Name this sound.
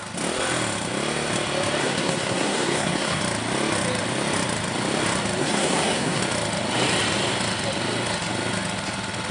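motorcycle engine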